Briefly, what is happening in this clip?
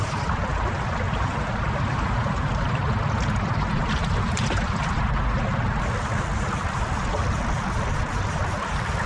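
Shallow stream flowing and rippling steadily.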